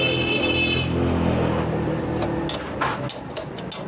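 A motor vehicle engine runs in the background for the first two and a half seconds or so, with a short high whine near the start. It then gives way to several sharp metallic clicks from a spanner working a motorcycle's front axle nut.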